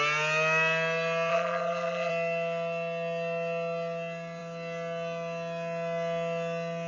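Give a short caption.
ACA P-10 rotating outdoor warning siren sounding its test, loud, holding a steady tone that swells and fades slowly as the head turns.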